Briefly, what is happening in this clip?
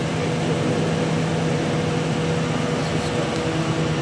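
500 kVA Cummins diesel generator set running, a loud steady engine drone with a constant low hum and a higher steady tone over it.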